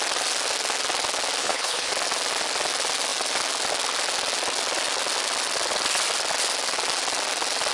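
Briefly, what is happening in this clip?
Small engine running steadily and loudly beside a rebar bending machine, with a few brief light clinks of steel rebar.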